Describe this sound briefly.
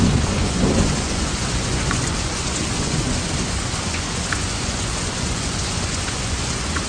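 Steady rain falling.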